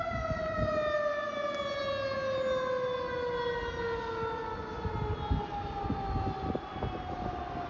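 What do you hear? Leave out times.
Fire engine's mechanical siren winding down, one long tone falling slowly and steadily in pitch. Low rumble of traffic underneath.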